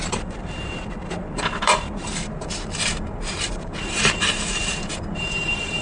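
Scattered light clicks and taps over a low steady hum, with one sharp click about one and a half seconds in and a smaller one near the end.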